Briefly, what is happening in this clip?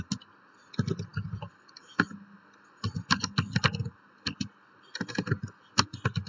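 Typing on a computer keyboard: quick runs of key clicks in bursts.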